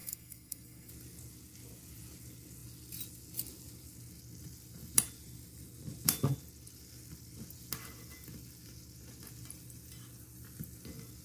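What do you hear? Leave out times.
Cassava balls frying in a miniature wok, oil sizzling, with scattered sharp clinks of a tiny metal slotted spoon against the pan as the balls are turned and lifted out.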